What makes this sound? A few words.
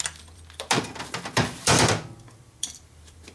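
air tool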